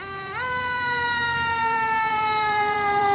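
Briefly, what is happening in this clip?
Siren of a 2023 Pierce Impel fire engine responding with lights on and getting louder as it approaches.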